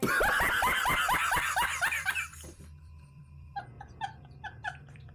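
A man laughing hard: a loud run of quick, falling 'ha' sounds, then after a short break a string of shorter, higher, squeaky laughs at about four a second.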